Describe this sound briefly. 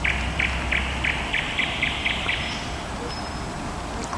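A songbird singing repeated phrases of short high notes and fast trains of rapid notes, with kayak paddle strokes splashing and dripping water now and then.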